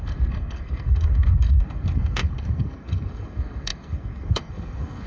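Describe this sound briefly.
Wind rumbling and buffeting on the microphone.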